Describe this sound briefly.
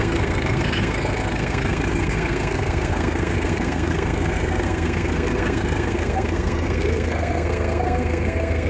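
Compact farm tractor's engine running steadily while it is driven up ramps onto a truck bed.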